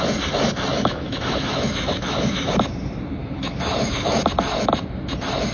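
Scratchy rubbing noise in uneven strokes with short gaps between them, and a few sharp clicks.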